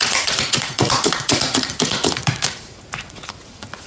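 A deck of tarot cards being handled in the hands, making a rapid, irregular run of light clicks for about two and a half seconds, then a few faint ticks.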